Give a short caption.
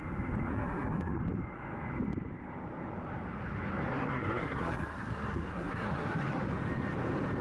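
Airbus A321 jet airliner on landing approach passing low, its engines' rumble swelling as it nears, with a thin whine that slides slightly lower in pitch. Gusts of wind buffet the microphone now and then.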